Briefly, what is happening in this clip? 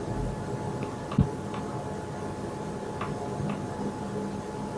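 A few sharp clicks over a faint steady hum.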